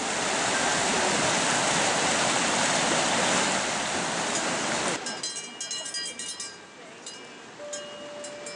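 Rushing mountain stream, a steady loud whitewater rush over rocks. About halfway it cuts to a quieter stretch of scattered clinks with short ringing tones.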